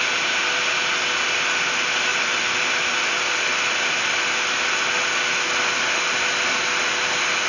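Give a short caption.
CNC PCB milling router running steadily: the high-speed spindle's whine sits over the rushing hiss of the debris vacuum as the cutter clears copper from the board.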